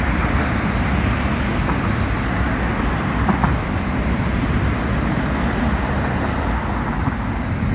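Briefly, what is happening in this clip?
Steady outdoor background noise.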